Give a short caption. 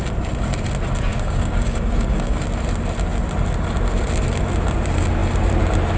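Arc welding on a steel pipe joint.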